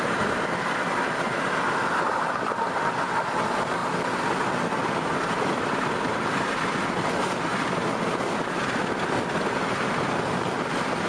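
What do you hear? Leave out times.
Steady road and wind noise of a moving car, heard from inside the car.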